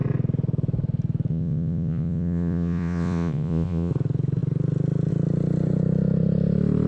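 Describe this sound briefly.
Mini bike's small single-cylinder engine running under way, its note steady for long stretches.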